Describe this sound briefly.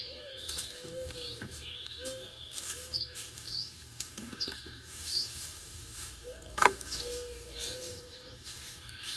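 Wild birds chirping over a low outdoor rumble.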